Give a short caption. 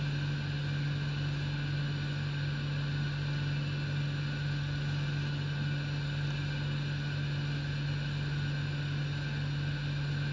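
Steady low mechanical hum, unchanging throughout.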